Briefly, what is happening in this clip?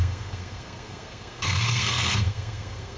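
Two scraping rubs, wood on wood, as the wooden hull of a Caledonia Yawl shifts against its wooden cradle while being turned.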